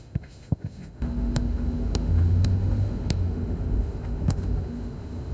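Several sharp touches of football boots on a football and artificial turf. About a second in, a steady low engine rumble with a faint hum sets in and becomes the loudest sound.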